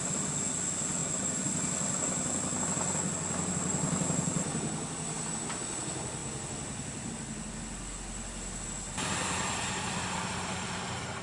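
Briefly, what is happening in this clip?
CH-47F Chinook tandem-rotor helicopter running in flight: a steady rapid rotor beat under the high whine of its two Lycoming T55 turboshaft engines.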